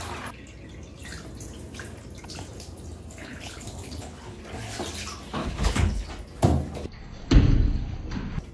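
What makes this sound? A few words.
water tap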